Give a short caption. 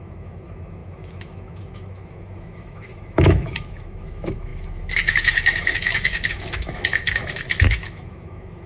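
Aerosol whipped-cream can spraying.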